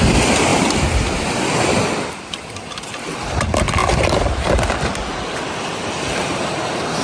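Surf washing on a beach with wind on the microphone, steady throughout. About three and a half seconds in, a quick cluster of sharp clicks and knocks as a toy car is handled in a plastic tub.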